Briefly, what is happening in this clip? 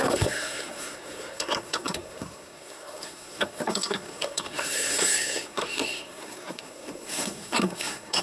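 Sharp metal clicks and clinks of a hand tool working the car battery's terminal clamp loose to disconnect the battery, coming in short scattered clusters.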